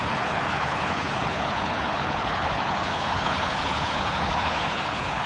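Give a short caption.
Peterbilt 389 semi-truck hauling a heavy excavator on a lowboy trailer approaching.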